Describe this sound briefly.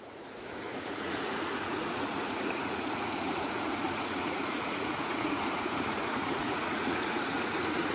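Shallow rocky stream running over stones and small cascades.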